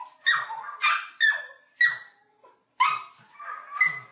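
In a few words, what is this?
dog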